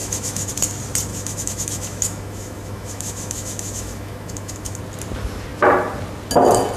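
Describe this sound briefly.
Flour and cocoa being sifted through a fine wire-mesh sieve: a soft, scratchy rasp with quick light ticks as the sieve is shaken and tapped.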